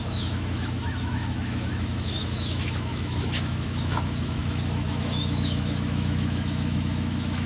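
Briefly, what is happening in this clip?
Ford 6610 tractor's three-cylinder diesel engine idling steadily.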